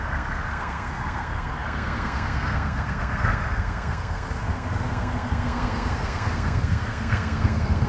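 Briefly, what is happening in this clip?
Steady low outdoor rumble with no clear chicken calls.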